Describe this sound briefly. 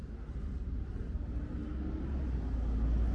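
Road traffic: passing vehicles make a steady low rumble.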